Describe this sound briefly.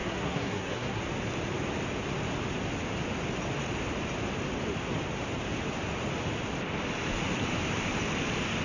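Steady loud rush of water from a mountain stream, an even hiss with no breaks.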